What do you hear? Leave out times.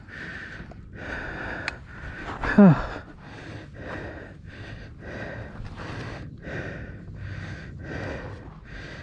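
A mountain biker breathing hard in quick, even breaths after a fast descent, winded from the ride.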